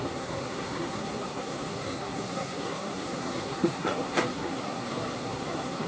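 Steady hum of a diesel railcar standing at a station with its engine idling. A few brief knocks or clicks come about three and a half seconds in.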